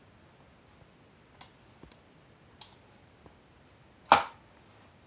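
Four short, sharp taps on a Märklin Central Station 3 touchscreen, spread over about three seconds; the last, about three quarters of the way in, is much the loudest.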